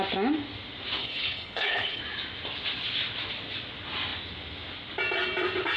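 Stainless steel kitchenware clinking: a single sharp metal clink about one and a half seconds in, then a ringing clatter of steel near the end as a steel lid is set over a steel bowl in an idli pot.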